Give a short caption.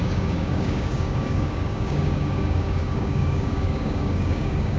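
Steady low engine rumble.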